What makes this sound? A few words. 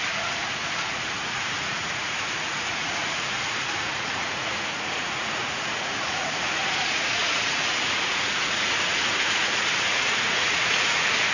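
wind noise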